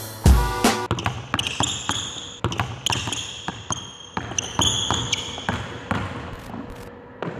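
A basketball being dribbled on a hardwood gym floor in quick, uneven bounces, with one heavy bounce about half a second in. Sneakers squeak high on the court for a few seconds in the middle.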